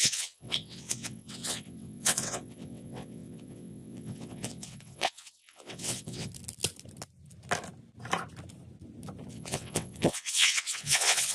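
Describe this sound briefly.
Crackle slime's dried, glossy top layer crackling and tearing as it is cut and squeezed, in irregular bursts of fine crackles, with a few sharp clicks.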